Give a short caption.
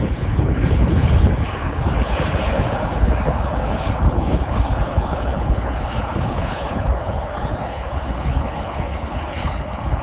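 Airliner engines running loud and steady.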